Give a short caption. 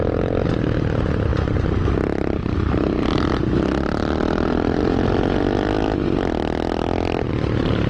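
Several pit bike engines running on a dirt trail, the nearest one rising and falling in pitch as its throttle is opened and closed again and again.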